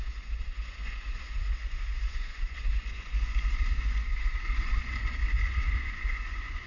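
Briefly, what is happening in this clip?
Dog sled travelling along a packed-snow trail: a continuous rushing, rumbling noise from the runners on the snow and wind buffeting the microphone, swelling and easing in loudness.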